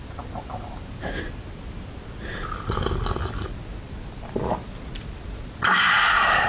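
A man sipping and slurping tea from a china cup, with soft mouth and breath noises. About five and a half seconds in comes a loud, breathy open-mouthed "aah" that lasts about a second and fades away.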